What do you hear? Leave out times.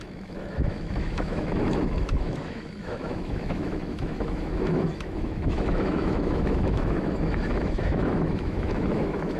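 Mountain bike rolling fast down a dirt trail: tyre noise on the dirt and wind buffeting the microphone in a steady rush that swells and dips, with scattered knocks and rattles from the bike over bumps.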